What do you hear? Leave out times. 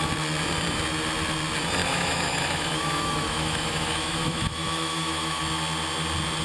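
Radio-controlled model aircraft's motor running steadily, heard through the camera mounted on the aircraft, with a steady hum and a wavering higher whine.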